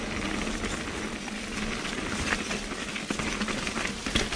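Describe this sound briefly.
Mountain bike riding over a dirt trail: steady tyre and wind noise with frequent rattles and knocks from the bike over rough ground.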